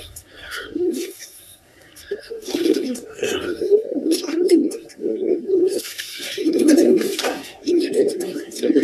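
Domestic racing pigeons cooing, low coos in several runs with short gaps between them, breaking off suddenly near the end.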